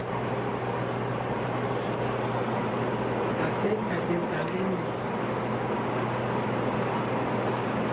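Steady hiss from a two-way radio receiver with faint, broken voices coming through it and a constant low hum.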